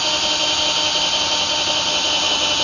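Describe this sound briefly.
Cordless drill with a 5/16-inch bit boring into the aluminum of a snow plow blade, its motor running in a steady whine.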